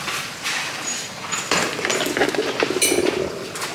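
Hands scrubbing shampoo lather into wet hair at a salon wash basin: soft wet rubbing, then a dense run of small sharp clicks and squelches in the second half, with a couple of brief hissy bursts near the end.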